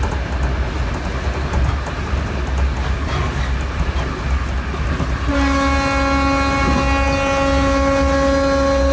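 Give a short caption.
Passenger train running, heard from inside the carriage: a steady low rumble.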